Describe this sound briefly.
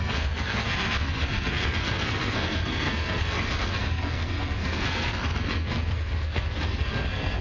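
Freight cars of a long mixed train (autoracks, centerbeam flatcars, covered hoppers, tank cars) rolling past: a steady rumble of steel wheels on the rails, with continual clacking over the rail joints.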